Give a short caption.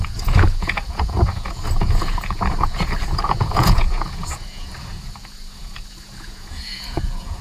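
Knocks, bumps and scraping on a kayak's hull and cockpit as a dog is lifted aboard and moves about inside.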